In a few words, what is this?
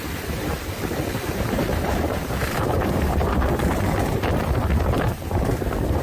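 wind and water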